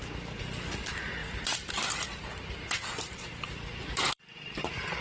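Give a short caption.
Sharp, irregular blows of a blade and stalk striking and chopping dry palmyra palm fronds, about seven strikes.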